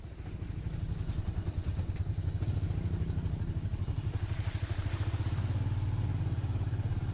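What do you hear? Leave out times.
Motorcycle engine running steadily while riding along a rough dirt track.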